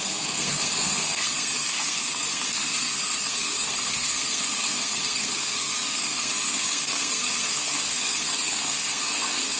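Bathroom sink tap running steadily, stopping abruptly near the end.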